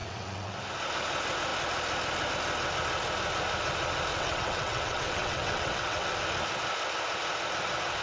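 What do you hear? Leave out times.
Heavy diesel truck pulling a lowboy trailer past at low speed, a deep steady engine drone.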